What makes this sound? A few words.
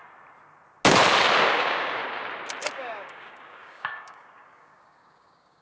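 rifle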